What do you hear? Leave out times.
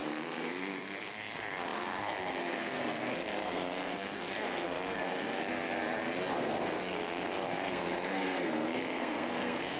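Racing dirt bike engines revving hard, their pitch swinging up and down over and over as the riders work the throttle and gears.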